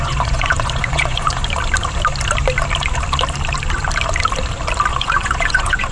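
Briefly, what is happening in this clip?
Thin stream of water pouring steadily from a bamboo spout and splashing and trickling onto wet rocks and shallow water, with a low steady rumble underneath.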